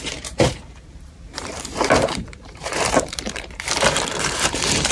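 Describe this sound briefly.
Clear plastic zip-top bag crinkling and rustling in irregular spells as hands rummage inside it for jewelry.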